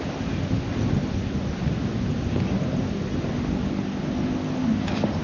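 A steady low rumbling noise, with a single sharp click near the end.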